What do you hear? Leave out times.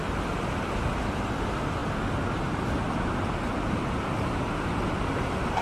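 Rain-swollen, muddy river rushing over rocks as whitewater: a steady, very strong rush of water.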